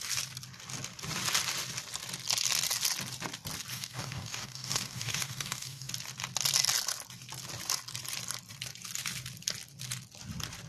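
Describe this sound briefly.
Thin shavings of bar soap crunching and crackling as a hand squeezes and crushes them by the fistful.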